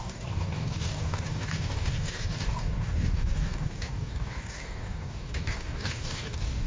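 Thin metal rod being worked into a muddy hole among weeds and dry leaves: scattered soft clicks, scrapes and rustles, over a faint steady high-pitched whine.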